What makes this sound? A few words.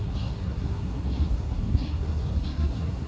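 bird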